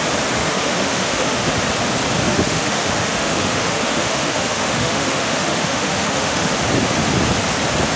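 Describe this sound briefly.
Whitewater rapids of the Yellowstone River rushing over rocks: a loud, steady rush of water.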